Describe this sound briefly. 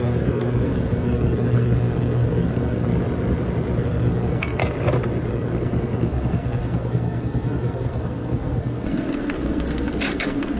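Steady car hum.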